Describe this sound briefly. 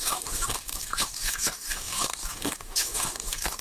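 Thin, brittle ice being bitten and chewed, a dense and continuous crackling crunch of breaking shards.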